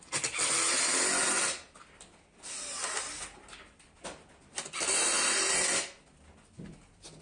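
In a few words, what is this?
drill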